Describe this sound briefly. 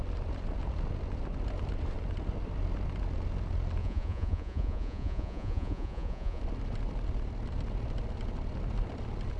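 BMW R1200GS boxer-twin engine running steadily while riding over a gravel road, with a heavy low rumble that never lets up.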